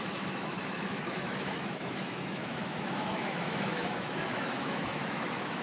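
Fire truck's diesel engine running as it pulls out of the firehouse, over steady street traffic noise, with a brief high hiss about two seconds in.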